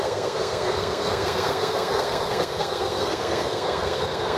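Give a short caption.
Freight train's covered hopper cars rolling past: a steady rumble and rattle of steel wheels on the rail, with the clickety-clack of wheels over the joints.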